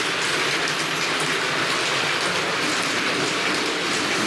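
Electric O scale model train running on the layout's track: a steady whir of the locomotive motor and rolling wheels, with light repeated clicking over the rail joints.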